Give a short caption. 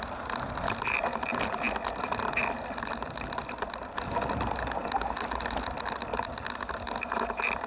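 Bicycle ridden over a dirt trail.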